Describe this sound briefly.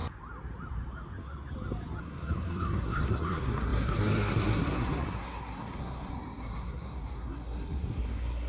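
Diesel city bus driving slowly past close by.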